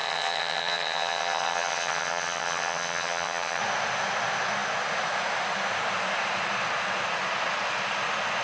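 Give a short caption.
A train running.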